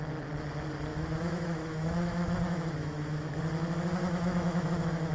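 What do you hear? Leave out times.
E-flite 350QX quadcopter's four electric motors and propellers droning, heard close up from the craft itself.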